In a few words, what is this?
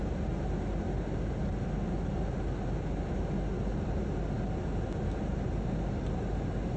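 car interior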